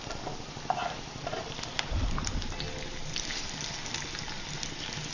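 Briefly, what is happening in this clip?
Sliced onions sizzling and crackling in hot cooking oil in a skillet as they are slid in from a cutting board.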